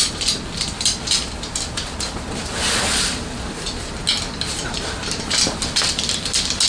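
Light, uneven clicking and clattering with cloth rustling as a Korean shaman handles a bundle of coloured ritual flags on wooden sticks, with a short swish of cloth about two and a half seconds in.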